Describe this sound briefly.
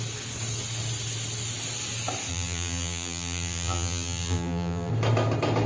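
Sliced onions sizzling as they fry in oil in a pot while being stirred with a steel spoon.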